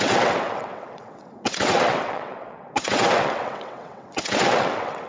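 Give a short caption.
AK-47 rifle firing 7.62×39 rounds in slow, aimed semi-automatic fire.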